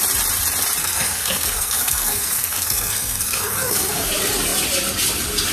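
Bánh xèo (Vietnamese rice-flour crepe) sizzling steadily in hot oil in a frying pan.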